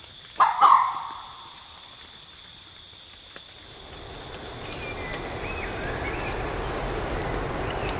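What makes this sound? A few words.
fox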